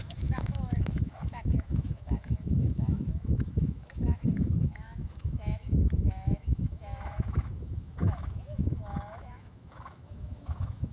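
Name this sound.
horse hooves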